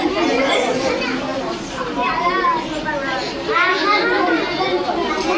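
Several voices, children's among them, chattering over one another in a room.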